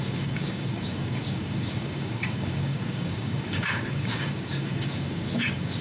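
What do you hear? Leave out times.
Recorded bird chirps playing from a television's speaker.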